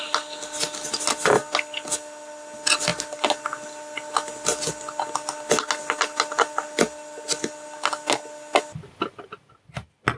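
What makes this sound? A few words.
tweezers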